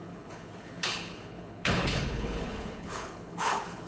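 A door being shut, with a loud thud just under two seconds in that dies away over about a second. A softer noise comes about a second in, and two short soft rustles or steps come near the end.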